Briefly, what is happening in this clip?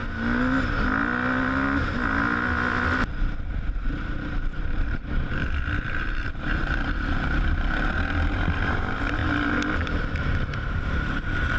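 KTM off-road motorcycle engine running under way, its pitch rising and falling as the throttle is opened and closed, over a dense low rumble.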